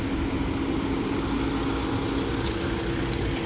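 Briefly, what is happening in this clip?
Engines of ambulance vans running at low speed as a column of ambulances moves off. A steady, continuous engine drone.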